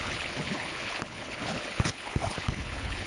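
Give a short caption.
Small artificial waterfall trickling steadily from a rock feature into a pool of water.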